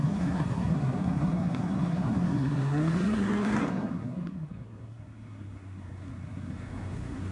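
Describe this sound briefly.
Jeep engine working hard under load as it climbs a steep dirt hill.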